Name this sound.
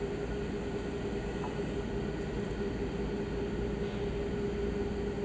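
machine hum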